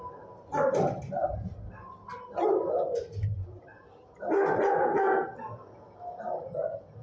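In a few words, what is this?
dog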